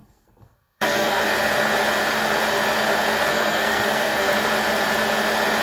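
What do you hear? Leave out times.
A few clicks and knocks.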